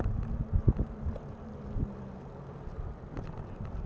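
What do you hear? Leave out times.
Moped-style fat-tyre e-bike ridden on a paved path: steady rolling noise with frequent small rattles and clicks from the bike.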